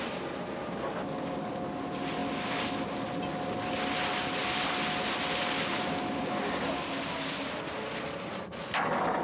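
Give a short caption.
Tugboat engine running with a steady drone.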